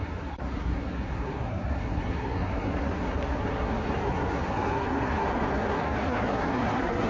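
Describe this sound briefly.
Steady city street traffic noise: a low, continuous rumble of passing vehicles with no distinct events.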